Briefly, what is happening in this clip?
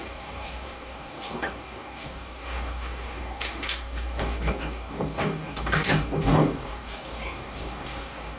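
Scattered metal clicks and rattles of door hardware being handled: a handle lock worked against a lever door handle, in short bursts with pauses between.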